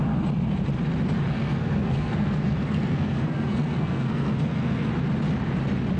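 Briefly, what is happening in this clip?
Steady, loud din of a large protest crowd with drumming, without a break.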